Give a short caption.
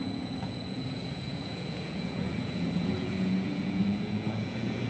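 Electric regional train (a Cantus Stadler FLIRT multiple unit) pulling out and accelerating past the platform.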